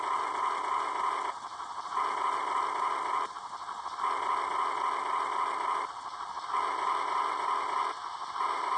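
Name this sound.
model locomotive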